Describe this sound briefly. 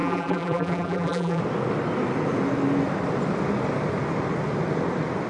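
Dense traffic on a multi-lane city avenue: car, bus and truck engines running and tyres on the road, blending into one steady, continuous noise.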